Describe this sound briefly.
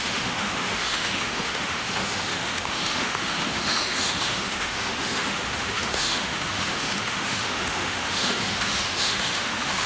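Steady rain falling on a tin roof and on three inflated rubber balloons: a constant patter with single drops tapping sharply on the balloons here and there.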